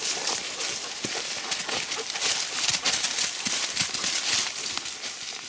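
Quick, uneven footsteps crunching and rustling through dry fallen leaves.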